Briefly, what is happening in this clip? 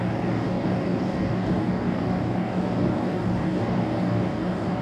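Diesel towboat's engines running steadily in the lock, a constant drone that does not change in pitch.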